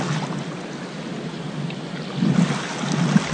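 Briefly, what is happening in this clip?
Sea water sloshing and lapping against rocks and the kayak's hull.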